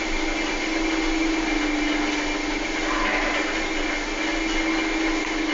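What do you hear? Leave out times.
Thyssen-De Reus elevator car descending.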